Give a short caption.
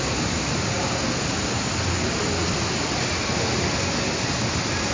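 Indoor ornamental waterfall pouring off an artificial rock wall into a pond: a steady, even rush of falling water.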